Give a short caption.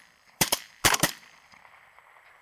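A ragged volley of rifle fire from several hunters' semi-automatic LWRC rifles.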